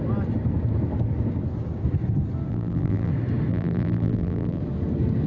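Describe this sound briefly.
Steady road noise inside a car cruising at highway speed: a low, continuous hum of tyres and engine heard from the cabin.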